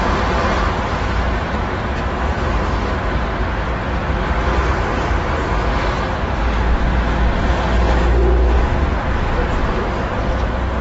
Olsztyn, Polska - Limanowskiego, backyard
In the middle church bell ringing.
5 February 2013, 17:49